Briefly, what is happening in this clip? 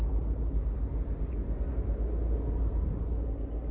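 Wind buffeting the microphone, a steady low rumble that rises and falls, with a few faint ticks late on.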